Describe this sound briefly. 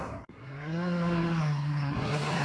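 Ford Sierra RS Cosworth's turbocharged 2.0-litre four-cylinder engine at racing speed, heard mostly from inside the car, its pitch climbing and dropping again and again through hard acceleration and gear changes. Tyre squeal joins in as the car slides through corners.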